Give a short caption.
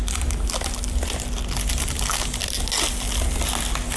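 Clear plastic wrapping crinkling and tearing in irregular crackles as it is pulled off a new LED motorcycle tail light unit.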